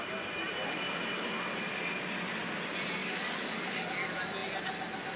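Steady noise inside a metro train coach standing at a platform, with passengers' voices over it. A steady tone joins about three and a half seconds in.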